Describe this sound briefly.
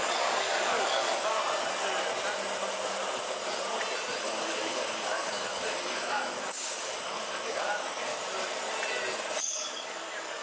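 Loud, steady din of a busy trade-fair hall, mixed crowd chatter and running machinery.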